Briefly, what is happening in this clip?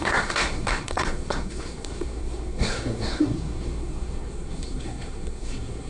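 Small audience applauding.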